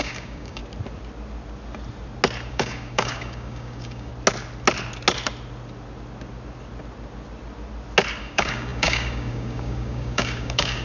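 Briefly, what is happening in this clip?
Sharp wooden knocks in clusters of two or three: a wooden baton striking the spine of a SOG Vulcan folding knife as the blade is driven into a dry pine branch.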